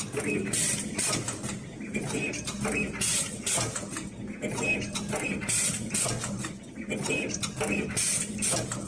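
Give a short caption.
Automatic single-head wire cutting, stripping and terminal crimping machine running through its cycle: clicking and clattering mechanisms.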